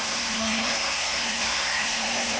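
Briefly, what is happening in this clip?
Steady low hum and hiss of a small motor running, with a few faint short chirps.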